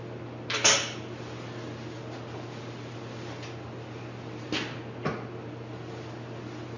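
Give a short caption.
A few sharp metal knocks and clicks from a wood lathe's chuck and tools being handled.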